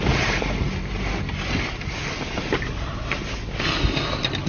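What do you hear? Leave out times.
Rustling and handling noise as a metal water bottle is picked up and opened.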